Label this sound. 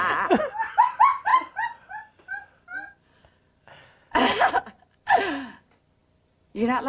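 human voice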